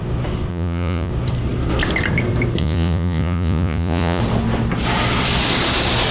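A shellac-soaked cotton pad being worked into the wood of a frame's rabbet. There are a few faint wet ticks about one and a half seconds in, then a soft rubbing hiss grows from about four and a half seconds in as the pad is wiped along the wood.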